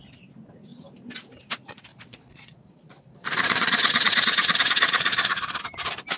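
A handsaw cutting through a wooden batten with quick back-and-forth strokes. It starts about three seconds in and stops abruptly just before the end, after a few light knocks of wood in the quieter part before it.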